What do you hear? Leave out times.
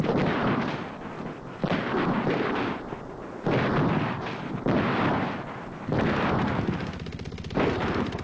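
Gunfire and explosions in a night infantry assault.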